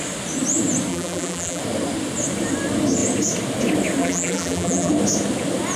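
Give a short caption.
Birds chirping outdoors.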